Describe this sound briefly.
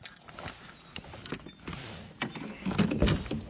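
Fishing gear being handled in a kayak: scattered clicks and knocks of a rod and baitcasting reel against the boat.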